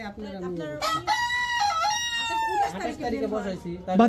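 A caged desi (native Bangladeshi) rooster crowing once: a single long, fairly level call of about two seconds, beginning about a second in.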